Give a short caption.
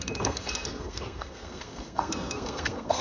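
Spinning reel ratcheting and clicking in runs as line is worked under the strain of a hooked, heavy jack crevalle, with wind and water noise underneath.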